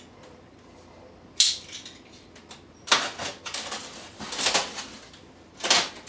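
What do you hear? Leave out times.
Packing material being handled inside a foam shipping box: several short bursts of rustling and scraping as parts are lifted out.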